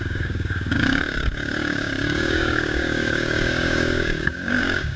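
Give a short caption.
Racing ATV engine running hard and repeatedly revving up and easing off under load, with clattering and scraping from the rough ground.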